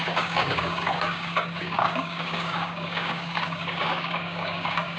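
Wire whisk stirring soapy water in a plastic basin: continuous sloshing with many quick, light clicks of the wires against the basin.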